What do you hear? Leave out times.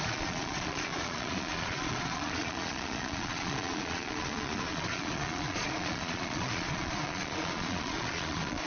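Triangle nylon mesh tea bag packing machine running: a steady mechanical clatter with many small rapid clicks over a constant hiss-like noise.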